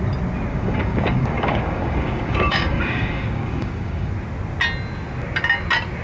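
Four sharp metallic clinks with a brief ring as a brake caliper is handled and set down on a metal chair seat, the first about two and a half seconds in and the other three between four and a half and five and a half seconds in, over a steady low rumble.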